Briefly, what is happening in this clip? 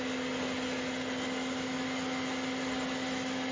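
Old vacuum cleaner running as a blower, its exhaust hose pushing air into a large inflatable pool. It is a steady motor hum with one strong unchanging tone over a rush of air, with no change in speed.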